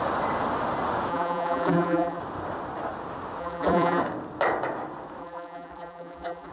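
Steel-on-steel clanks as a spud wrench and a crane-hung steel beam knock together: one clank about one and a half seconds in, the loudest about three and a half seconds in, another just after, then a few light ticks. Before the first clank, a steady rushing noise that fades out.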